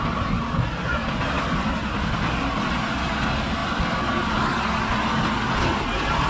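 Tata truck's diesel engine running as it pulls an empty low-bed trailer slowly past, with a couple of short knocks from the rig.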